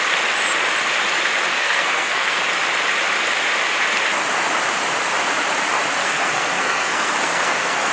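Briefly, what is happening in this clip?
Mountain stream rushing steadily over rocks.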